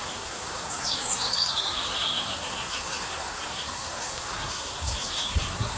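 A small songbird singing a run of quick, high trilled notes that step slightly down in pitch over about four seconds. Low wind rumble on the microphone comes in near the end.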